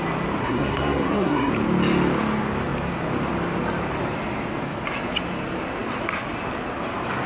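A metal spoon and fork clinking a few times against a ceramic plate during a meal, over a steady low background hum that swells about one and a half seconds in.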